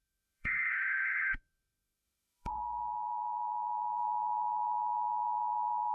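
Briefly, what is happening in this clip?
Emergency Alert System alert tones.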